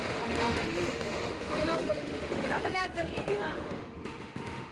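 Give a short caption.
Firecrackers and aerial fireworks going off in quick succession, a steady run of sharp bangs and crackles over a continuous din, with people's voices mixed in.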